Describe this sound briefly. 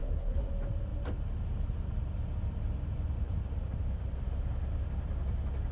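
Off-road vehicle's engine idling steadily, close to the body.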